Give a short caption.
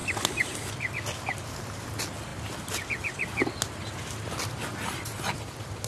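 Kitchen knife cutting raw meat on a wooden cutting board.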